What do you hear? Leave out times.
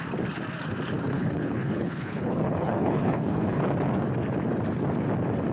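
Loud, steady rush of wind buffeting the microphone on a moving motorcycle, with the motorcycle running underneath.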